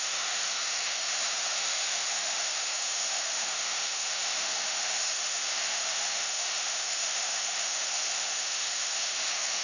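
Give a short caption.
Safety valves of rebuilt Bulleid West Country class Pacific 34046 Braunton blowing off, a steady, loud hiss of escaping steam: the boiler is at full working pressure and venting the surplus.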